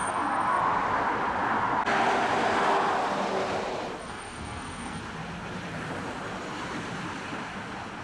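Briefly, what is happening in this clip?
Highway traffic noise: a steady stream of cars and lorries going by, swelling and fading as vehicles pass.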